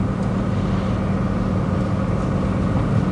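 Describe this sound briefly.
Steady low engine drone with outdoor background noise.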